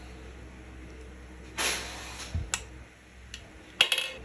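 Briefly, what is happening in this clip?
Metal engine parts being handled as bearing shells are fitted into connecting rods in an engine block: a few light metallic taps and clinks.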